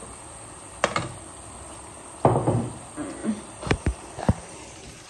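Kitchen utensils and containers being handled: a scattering of sharp knocks and clanks, ending with three quick ones close together about three and a half seconds in.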